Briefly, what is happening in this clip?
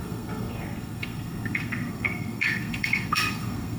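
Kitchen clatter of dishes and utensils.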